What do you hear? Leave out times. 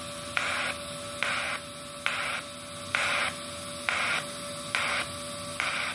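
TIG welding arc from a Multipro TIG 200A-SA IGBT DC inverter welder set to about 128 amps.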